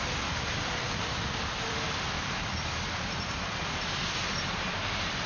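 Steady city street traffic noise from cars around a busy square, with a strong low rumble.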